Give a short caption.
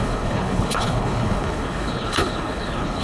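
Crinkle-cut knife slicing peeled potatoes, the blade knocking sharply on a wooden cutting board with each cut.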